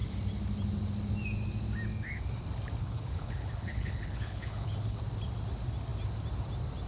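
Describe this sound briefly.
Outdoor riverside ambience.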